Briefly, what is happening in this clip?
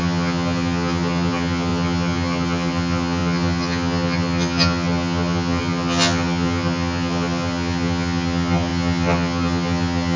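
Metal lathe running with a steady hum.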